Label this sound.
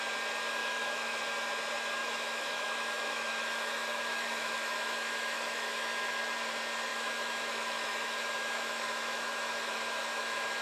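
blower motor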